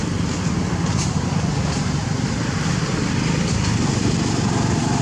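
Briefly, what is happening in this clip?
Steady outdoor background rumble, with faint scattered ticks above it.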